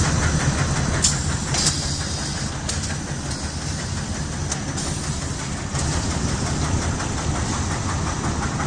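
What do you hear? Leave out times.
DCM automatic-transfer interfolder machine running: a steady, fast mechanical clatter with a high hiss over it and a few sharp clicks.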